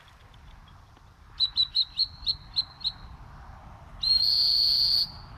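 Dog-training whistle: a quick run of about seven short toots, then one loud, steady blast about a second long. The long blast is the stop signal to a retriever working a blind retrieve, and the short toots mean the dog is close to the bird.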